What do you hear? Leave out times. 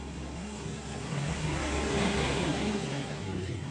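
A passing vehicle's engine swells up and fades away.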